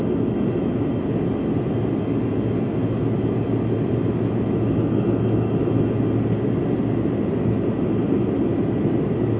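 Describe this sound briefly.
Airliner cabin noise in the climb after takeoff: a steady drone of engines and rushing air, with a constant low hum and several faint steady whines above it.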